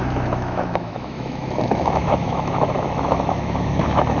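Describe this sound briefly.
Toyota Tundra TRD Pro's 3.4-liter twin-turbocharged V6 hybrid running at low revs as the pickup crawls over a rocky dirt trail, with tyres crunching over gravel and stones.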